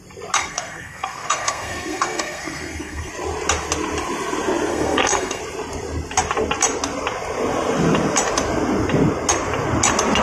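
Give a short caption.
Steel thread tap being turned by hand to re-cut the stripped M10 x 1.25 internal thread of a scooter's exhaust-mount bolt hole, turning stiffly.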